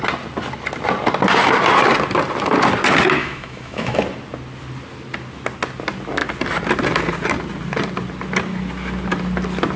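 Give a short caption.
Cardboard box and clear plastic packaging being handled as a vinyl Funko Pop figure is taken out: rustling, crinkling and small clicks and knocks.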